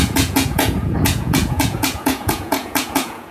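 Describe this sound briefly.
A small metal hammer taps quickly on a metal prong-type trouser hook, driving its prongs through the cloth to fix it in place.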